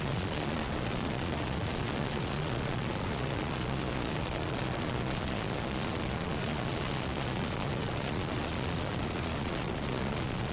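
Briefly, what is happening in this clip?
Motorcycle engine running steadily at cruising speed, with heavy wind rushing over the microphone.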